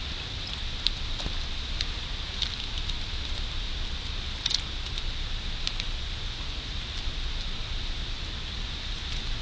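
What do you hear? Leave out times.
Woodland outdoor sound from a trail camera: a steady low rumble and hiss.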